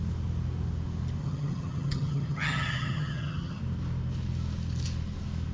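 Steady low rumbling hum made of several fixed low tones, with a short noisy scrape or clatter about two seconds in.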